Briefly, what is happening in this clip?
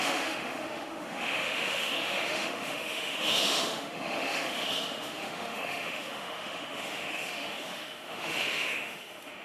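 Propane weed-burner torch burning with a loud, steady rushing noise as it chars a wooden board.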